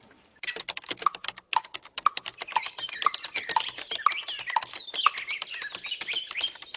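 Fast typing on a computer keyboard, a rapid run of clicks starting about a second in, with birds chirping alongside.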